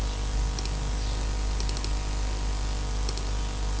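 Computer mouse clicking several times, faint and sharp, some clicks in quick pairs like double-clicks, over a steady low electrical hum.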